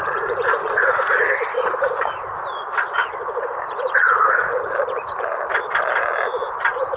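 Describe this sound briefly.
A rackelhahn, the hybrid of western capercaillie and black grouse, giving its display call: odd, harsh croaking and rattling phrases repeated over and over.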